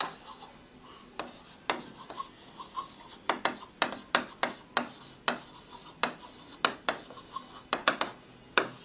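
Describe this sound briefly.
Marker pen writing on a whiteboard.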